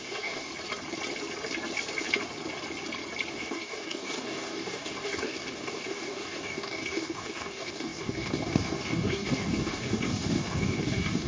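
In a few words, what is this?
water pouring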